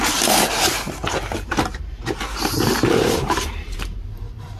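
Paper leaflets and cardboard packaging rustling and scraping as they are handled and lifted out of a phone's shipping box. The loudest rustle comes about half a second in, with more scraping around the middle.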